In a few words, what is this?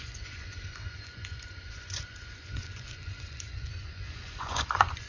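handling noise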